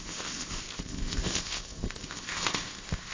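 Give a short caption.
Footsteps through forest undergrowth: leaf litter and twigs crackling and rustling underfoot in quick, irregular crackles.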